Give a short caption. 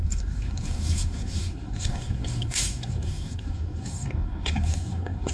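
Irregular sharp clicks and taps of plastic as a Samsung Galaxy Tab A 10.1's frame and housing are handled and pressed along their edges.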